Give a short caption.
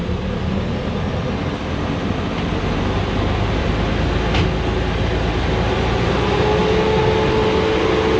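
Loaded light truck's diesel engine running as the truck creeps down a steep dirt track.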